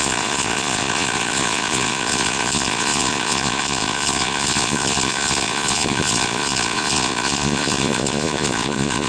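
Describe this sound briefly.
Diesel engine of a Massey Ferguson tractor carrying a Satnam 650 mini combine harvester, running at low speed with a regular clatter.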